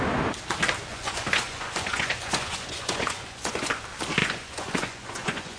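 A steady hiss that cuts off abruptly under half a second in, followed by a run of irregular light clicks and taps, several a second.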